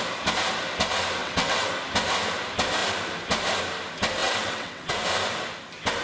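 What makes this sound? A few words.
hot bulb engine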